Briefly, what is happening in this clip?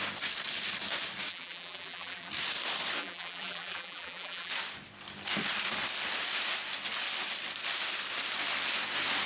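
Plastic shrink-wrap being crinkled and pulled off a large cardboard box, in long, loud crackling stretches.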